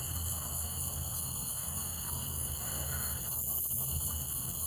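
Pause in speech: only a steady low hum with faint hiss, the background noise of the recording and its sound system.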